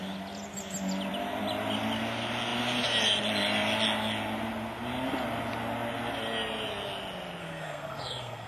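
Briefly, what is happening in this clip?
A Group H modified saloon car's engine revving hard and dropping off again and again as it accelerates and brakes through the slalom gates.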